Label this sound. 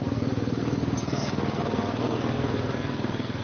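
engine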